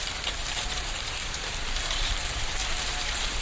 Radojewo, Poligonowa road - corn field
(binaural) standing in a wilted corn field among on a breezy day. The leaves rub against each other in the wind making a sort of wooden, very dense rustle. distorted at times. (sony d50 + luhd pm1bin)